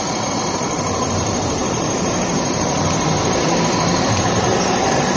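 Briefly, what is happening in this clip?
Hong Kong MTR Light Rail train passing close by, a steady running noise as it rolls past.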